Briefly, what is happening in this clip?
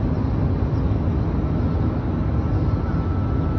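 Steady low rumble of outdoor city background noise, with a faint hum that fades in and out; no bells ring.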